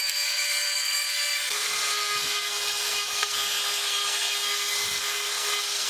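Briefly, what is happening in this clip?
A hand chisel cutting into the carved wooden elephant.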